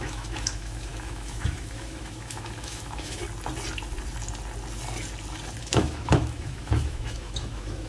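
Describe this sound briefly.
Eggs frying faintly in melted butter as a silicone spatula stirs and scrapes them around the pan to scramble them.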